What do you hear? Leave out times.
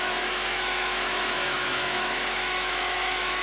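Bench polisher motor running steadily, the antique iron's metal body pressed against the spinning buffing wheel so that a whir mixes with a rubbing hiss.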